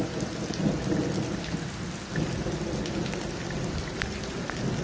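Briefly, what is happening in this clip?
Steady rain with thunder rumbling.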